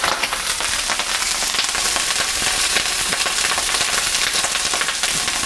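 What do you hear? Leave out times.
Chopped pork sisig frying hard in a very hot pan, a dense sizzle full of crackles as a crust forms on the bottom.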